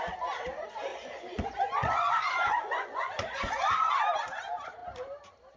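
A group of women laughing and calling out over one another, with a few short dull knocks mixed in. The voices fade about four and a half seconds in.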